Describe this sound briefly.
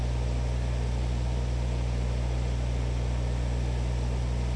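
CNC milling machine running with a steady low hum as its large spinning cutter head machines a metal motorcycle mirror blank.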